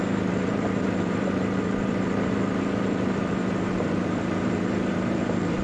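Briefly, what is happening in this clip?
A vehicle engine running steadily at low speed, an even hum that holds without change.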